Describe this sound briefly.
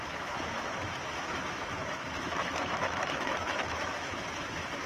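Steady noise of a car driving in rain, heard from inside the cabin: tyres hissing on the wet road and rain on the car.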